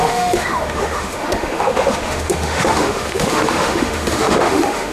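Sea water lapping and splashing around a kayak, with scattered faint distant voices and a steady low rumble underneath.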